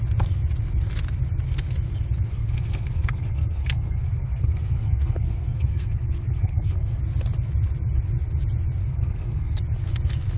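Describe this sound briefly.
A steady low rumble, with scattered clicks and scratching from American kestrel nestlings shuffling on the wood-chip floor of the nest box.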